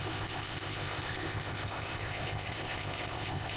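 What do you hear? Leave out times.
Aari chain-stitch embroidery machine running steadily, its needle stitching at a fast, even rate over a steady motor hum.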